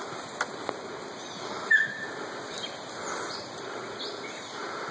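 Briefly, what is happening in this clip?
Young rabbit hounds giving short, sharp yips in the undergrowth.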